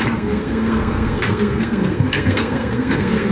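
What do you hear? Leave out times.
French Bulldog puppies moving about on a blanket and mouthing and licking at a man's face: faint rustling, soft mouth noises and scattered small clicks.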